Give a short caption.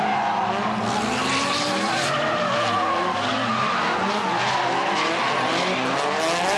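Drift cars' engines revving hard, their pitch rising and falling over and over as the cars slide, with tyres squealing and skidding on the tarmac.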